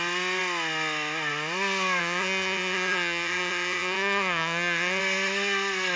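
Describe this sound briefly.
Chainsaw cutting into a felled palm trunk, the engine's pitch dipping and recovering as the chain bites into the fibrous wood.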